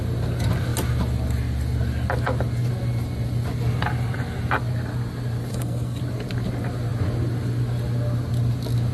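A few separate metallic clicks and taps from a short Snap-on flex-head ratchet and socket being fitted and worked on a bolt, over a steady low hum.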